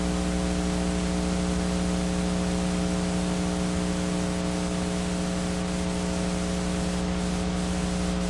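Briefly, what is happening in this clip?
Steady electrical mains hum, a low drone with several overtones, over even hiss, unchanging throughout; no game or crowd sound stands out above it.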